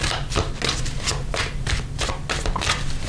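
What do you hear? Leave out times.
A deck of tarot cards being shuffled by hand, packets of cards slipping from one hand into the other.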